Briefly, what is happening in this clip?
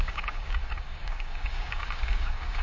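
Mountain bike descending fast on a dry dirt trail, heard from a helmet camera: continuous wind rumble on the microphone over the crunch of tyres on loose dirt and gravel and a steady clatter of rattles from the bike.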